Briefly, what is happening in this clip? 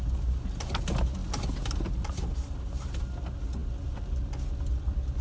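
A vehicle driving slowly over a rough dirt track: a steady low engine rumble, with frequent knocks and rattles from the bumps.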